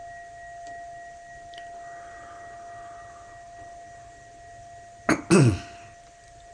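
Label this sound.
chime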